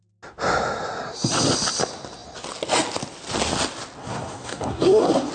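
Clear plastic stretch film being pulled and peeled off a large cardboard box, with irregular crinkling and ripping that starts suddenly less than half a second in.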